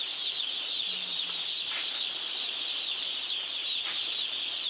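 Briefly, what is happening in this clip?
A shed full of day-old chicks peeping continuously, hundreds of high cheeps overlapping into one steady, dense chorus.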